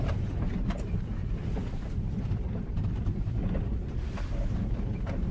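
Cabin noise inside a Toyota Land Cruiser driving on a dirt road: a steady low rumble of engine and tyres, with a few scattered knocks and rattles as it jolts over bumps.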